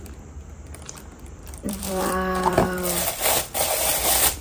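Thin clear plastic bag crinkling and rustling in the second half as a gift mug is handled and pulled about inside it. A long drawn-out 'wow' in a woman's voice comes just before.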